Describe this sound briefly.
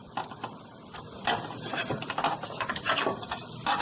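Scattered light clicks and clatter of a circuit board and small metal tools being handled on a wooden desk.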